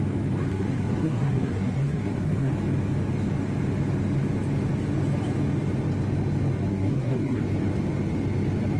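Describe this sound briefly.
Steady drone of an ATR 72's twin turboprop engines and propellers, heard from inside the passenger cabin on approach: a low, even hum with a faint steady high whine above it.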